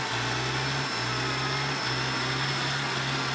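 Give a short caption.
Off-road 4x4 machinery running.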